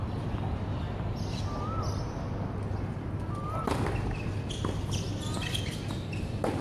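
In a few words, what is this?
tennis ball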